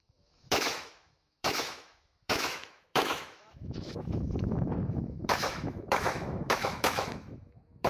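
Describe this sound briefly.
Pistol shots fired during a practical-shooting stage.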